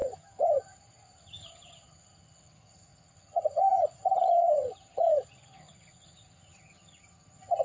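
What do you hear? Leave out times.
Spotted dove cooing.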